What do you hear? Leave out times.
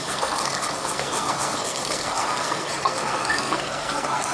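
A borewell drilling rig's engine running steadily, with a few sharp metallic clinks from drill pipe being handled.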